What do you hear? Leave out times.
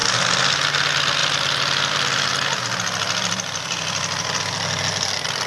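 Engine of a 2wd pulling truck idling and running at low speed.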